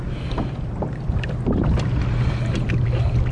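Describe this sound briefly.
Wind buffeting the microphone over water lapping against a small boat's hull, with scattered light clicks and taps as fishing line and hooks are handled.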